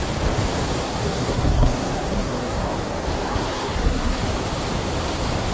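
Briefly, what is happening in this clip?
Surf breaking on a beach, a steady wash of waves.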